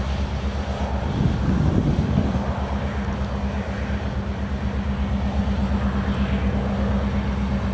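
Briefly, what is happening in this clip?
CN SD70M-2 diesel-electric locomotive, with an EMD 16-cylinder two-stroke engine, working as the rear pushing unit of a loaded coal train: a steady low engine drone.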